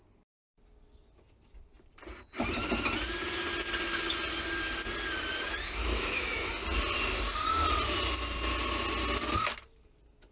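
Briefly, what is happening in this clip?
Cordless drill boring a screw hole through a steel hinge on a metal seat frame.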